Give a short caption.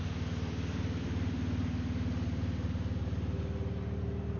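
A motor engine running steadily with a low, even hum.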